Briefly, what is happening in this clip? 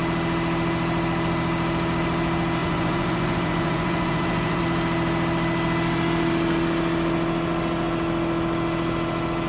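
Backhoe loader's diesel engine running steadily under load while its bucket digs soil.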